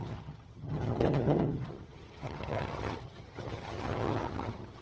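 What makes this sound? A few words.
tarp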